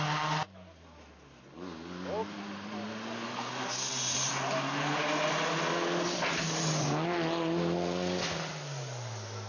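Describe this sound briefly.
Toyota Celica GT-Four ST205 rally car's turbocharged four-cylinder engine revving hard through the gears as it drives by, its pitch climbing and dropping again and again with each upshift and lift for a corner. The sound comes in several short passes broken by sudden cuts.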